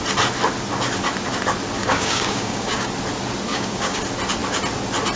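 Felt-tip pen writing on paper: faint, short strokes as letters are drawn.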